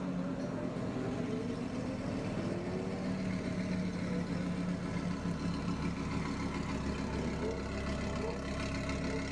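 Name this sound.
car engine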